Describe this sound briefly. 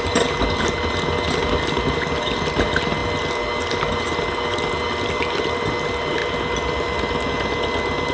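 A click.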